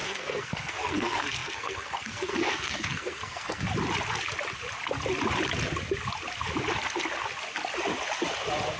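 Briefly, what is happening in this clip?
Irregular sloshing, trickling and small splashes of muddy water, made up of many short uneven sounds with no steady rhythm.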